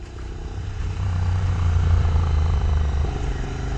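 Royal Enfield Continental GT 650's parallel-twin engine running under way. It grows louder over the first two seconds, and the deep engine note eases a little past three seconds in.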